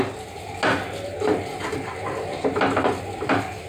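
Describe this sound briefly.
Kitchen utensils knocking against cookware: a wooden slotted spatula scooping sugar-syrup-soaked sweets in an aluminium pot.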